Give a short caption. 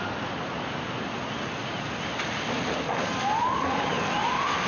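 Wet-road city traffic: tyres hissing on rain-soaked pavement as buses and cars pass.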